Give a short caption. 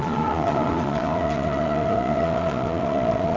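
Light rail car running along the track, heard from inside the car.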